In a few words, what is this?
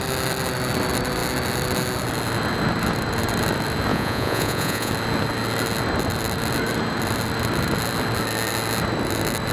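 RC plane motor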